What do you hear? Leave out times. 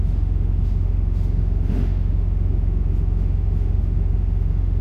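Heavy diesel truck engine idling steadily with a low rumble.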